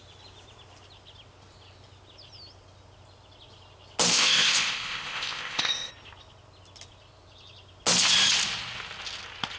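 Two rifle shots from an AR-platform special purpose rifle, about three and a half seconds in and again about four seconds later. Each is followed about a second and a half later by a faint ping: the bullet striking a steel target 400 yards away, the first hit on a steel popper.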